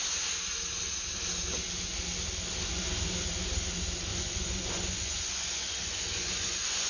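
Steady hiss of steam from a Disneyland Railroad steam locomotive, with a low rumble underneath.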